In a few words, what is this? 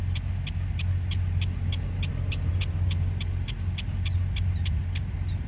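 prairie dog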